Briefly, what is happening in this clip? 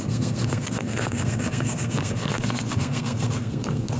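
Coloured pencil rubbing back and forth on paper, a steady soft scratching as an area is shaded in.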